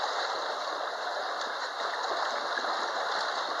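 Pool water sloshing and lapping as a swimmer strokes down the lane, heard as a steady rushing water noise without distinct splashes.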